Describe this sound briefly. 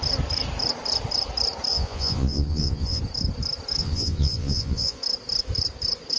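A cricket chirping in rapid, even pulses, with honeybees buzzing around a brood frame lifted from an opened hive.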